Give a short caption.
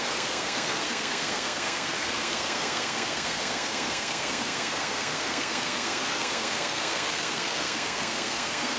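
Waterfall: a steady rush of falling water.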